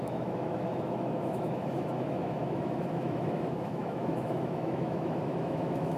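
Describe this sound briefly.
Steady running noise of a bus heard from inside the passenger cabin: engine and tyre rumble, unchanging in level.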